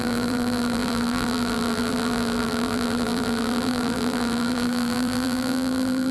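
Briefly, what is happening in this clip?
TBS Discovery quadcopter's four brushless motors and propellers running in flight, heard close from the airframe: a loud steady whine made of several close pitches.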